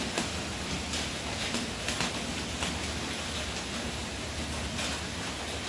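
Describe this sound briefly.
Scattered light taps and rustles as a cat paws and pushes at an umbrella's fabric canopy and handle, over a steady hiss.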